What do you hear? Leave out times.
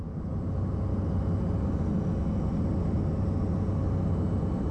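Light propeller plane's engine and airflow running steadily, heard from inside the cabin in flight.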